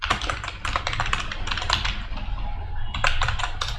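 Typing on a computer keyboard: a quick, continuous run of key clicks.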